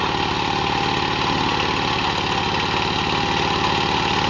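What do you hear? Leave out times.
Zubr 15 hp mini tractor's single-cylinder diesel engine running steadily under load while its rear rotary tiller churns the soil.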